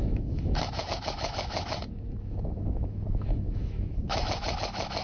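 Airsoft M4 rifle firing two rapid bursts of BBs, about nine shots a second, each burst lasting roughly a second; the first about a second in, the second near the end.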